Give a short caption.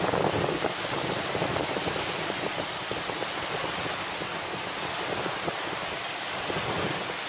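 Surf washing on a sandy shore.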